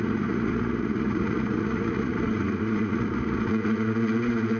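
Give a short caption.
Brushless Tiger motors and propellers of a 6S FPV quadcopter running at a steady cruise, a constant buzzing hum made of several fixed pitches, heard from the aircraft itself.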